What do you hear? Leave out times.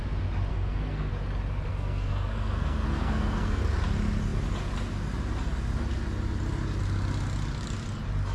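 A motor running steadily: a constant low hum under an even outdoor noise.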